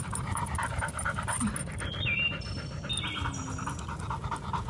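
A yellow Labrador retriever panting quickly as it runs, in fast, even breaths. Two or three brief high chirps come in about halfway through.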